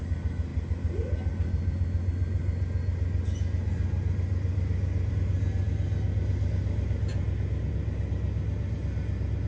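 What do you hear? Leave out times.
Freight train's covered hopper cars rolling slowly past with a steady low rumble.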